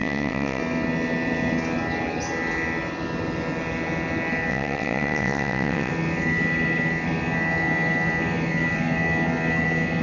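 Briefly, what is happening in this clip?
Airliner cabin noise: a steady drone of jet engines and rushing airflow heard from inside the cabin, with a few steady humming tones over it.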